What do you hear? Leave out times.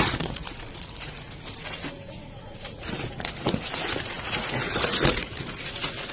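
Paper bag and plastic-wrapped multipacks of fun-size candy bars rustling and crinkling as they are handled and lifted out, with irregular crackles throughout.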